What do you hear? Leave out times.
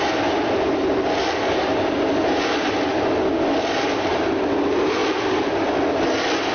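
MotoGP racing motorcycle engine running loud and steady.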